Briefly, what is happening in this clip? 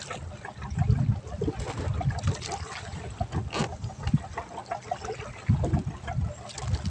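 Wind buffeting the microphone in uneven gusts over water sloshing against the hull of a small boat at sea.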